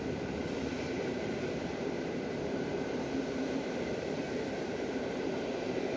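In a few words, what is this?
passenger train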